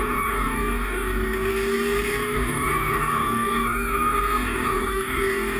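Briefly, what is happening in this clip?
Datsun 260Z race car's straight-six engine heard from inside the cockpit at racing speed.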